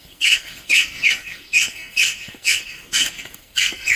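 A bird calling over and over, short sharp high squawks about twice a second in a steady rhythm.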